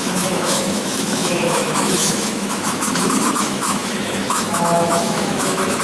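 Coloured pencil scratching across sketchbook paper in many quick, short shading strokes.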